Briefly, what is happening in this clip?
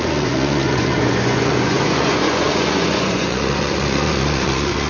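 Small gasoline engine of a homemade remote-control snow blower running steadily under load while its auger and chute throw snow.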